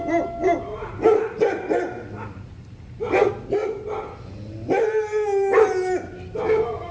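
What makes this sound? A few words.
dog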